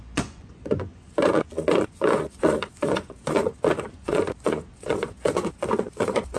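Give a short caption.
Wrapped candies being dropped by hand into clear plastic fridge bins.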